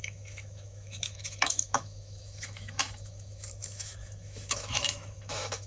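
Small tools handled on a wooden workbench: a series of irregular light clicks and taps as a marker pen is set down and a solder spool and soldering iron are picked up, over a steady low hum.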